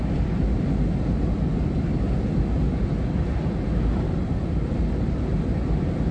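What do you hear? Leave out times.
Steady low rumble of a vehicle on the move, even throughout with no distinct events.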